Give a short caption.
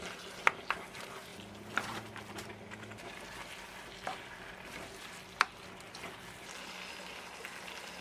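Wooden spoon stirring and scraping food frying in a nonstick wok, with a steady sizzle underneath.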